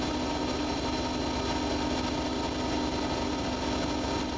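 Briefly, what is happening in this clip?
Siemens Siwamat iQ front-loading washing machine spinning its drum: a steady motor whine over a low hum that holds without a break.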